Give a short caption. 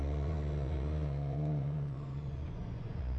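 Semi truck's diesel engine running under way, its note climbing and dropping back in steps several times.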